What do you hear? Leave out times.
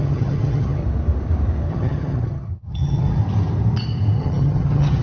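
Steady, loud low rumble of a foundry furnace's forced-air burner running.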